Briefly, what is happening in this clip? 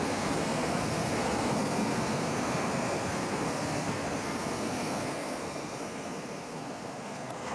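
Sea surf breaking and washing over rocks, a dense rush of waves that swells and eases.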